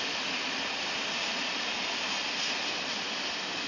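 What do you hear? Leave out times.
Electric locomotive hauling passenger coaches past at speed.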